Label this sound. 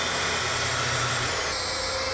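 circular saw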